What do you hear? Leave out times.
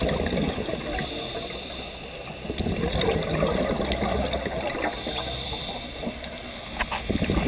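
Scuba regulator breathing underwater.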